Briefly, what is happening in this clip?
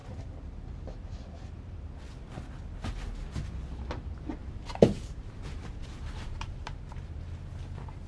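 Tools being handled on a workbench: scattered clicks and knocks as things are picked up and set down.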